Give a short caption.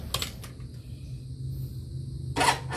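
Suzuki X4 motorcycle engine being cranked by its electric starter.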